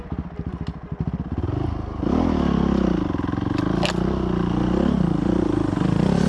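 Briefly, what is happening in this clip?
Enduro dirt bike engine heard from the rider's helmet. It chugs at low revs with separate firing beats.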